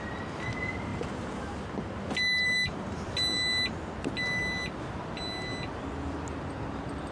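Jeep Grand Cherokee power liftgate warning chime beeping four times, about once a second, the first the loudest, as the gate begins to close. It is followed by the faint steady hum of the liftgate motor lowering the gate.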